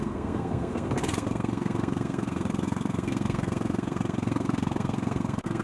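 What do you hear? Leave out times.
Small boat engine running steadily as the boat moves along, a low even hum with several held tones.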